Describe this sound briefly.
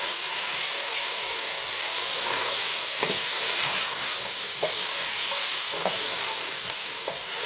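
Wooden spatula stirring and scraping through mutton frying in a pot, knocking against the pot over a steady sizzle. The meat's cooking water has mostly cooked off, so it is now frying in oil.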